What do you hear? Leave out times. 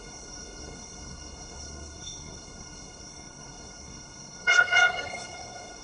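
Crickets chirping steadily in a continuous high trill.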